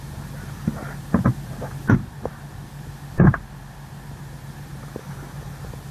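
Light clicks and knocks from a 2015 BMW 320i's driver sun visor being swung and clicked on its pivot, the two loudest about a second apart near the middle, over a faint low hum.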